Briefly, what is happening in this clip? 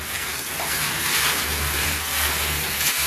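Water from a hand-held shower head spraying onto areca palm fronds and a tiled wall.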